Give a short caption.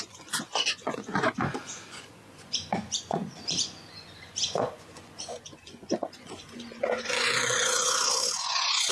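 Hand-sanding a small hardwood part with abrasive sanding sticks: bursts of rasping back-and-forth strokes, with scattered sharp taps and knocks of wood and tool on the workbench.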